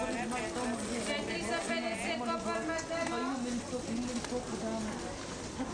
Sofia, Women´s Market - Women´s Market II
Sofia, Bulgaria, 6 October 2012, ~14:00